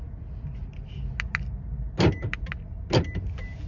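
Keys on a keyring being handled inside a car's cabin: scattered sharp clicks and jingles over a low steady hum, with two louder clunks about a second apart in the second half.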